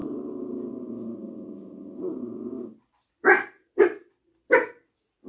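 A small dog growls steadily for about three seconds, then gives four sharp barks.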